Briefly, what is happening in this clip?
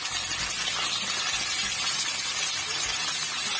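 Hot cooking oil sizzling steadily in a frying pan as whole galunggong (round scad) are laid in to fry.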